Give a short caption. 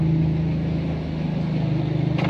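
Sharp metallic clinks and clicks of a wrench working on the Toyota Avanza 1.3's engine oil drain plug as it is loosened.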